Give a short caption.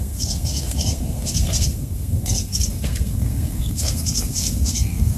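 Hands picking over and tearing fresh wild greens into a plastic bowl: an irregular run of small crackles and rustles, over a steady low rumble.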